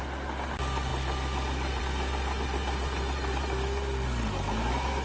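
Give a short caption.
Heavy diesel engine of earth-moving machinery running steadily at a deep, even pitch.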